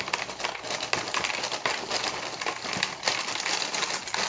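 Toast Crunch cereal squares poured from the box's plastic liner bag into a plastic bowl: a dense, steady rattle of many small pieces landing, with the plastic bag crinkling.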